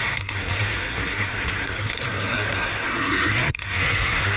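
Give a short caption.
Snowmobile engine running at speed under throttle changes, its pitch repeatedly rising and falling.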